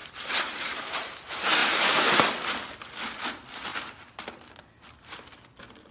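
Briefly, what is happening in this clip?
Ice cubes crunching and clattering as a husky shifts and rolls in a plastic pool full of loose ice. The noise comes in several spells of crackling.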